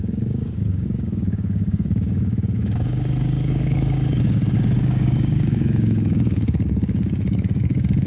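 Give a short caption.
Royal Enfield Classic motorcycle's single-cylinder engine running under way, its pitch rising and falling as the bike pulls through soft sand.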